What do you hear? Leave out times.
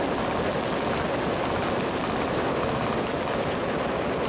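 Several machine guns firing full-auto at once, their long overlapping bursts merging into an unbroken rattle of rapid shots.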